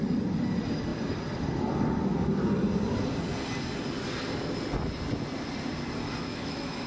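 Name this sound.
aircraft carrier deck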